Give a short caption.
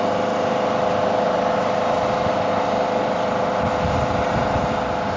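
Steady diesel engine drone from the train.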